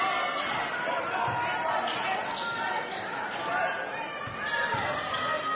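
Live game sound of a basketball bouncing on a hardwood gym court, with many short sneaker squeaks and crowd voices echoing in the hall.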